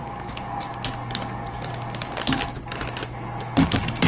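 Plastic comic packaging being handled on a table: scattered light clicks and taps, a few closer together about two and a half seconds in and a slightly louder cluster near the end.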